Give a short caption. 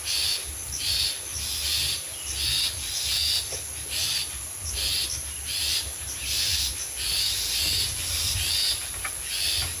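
Long-tailed shrike (cendet) calling in the wild.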